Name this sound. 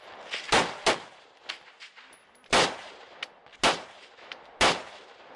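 rifle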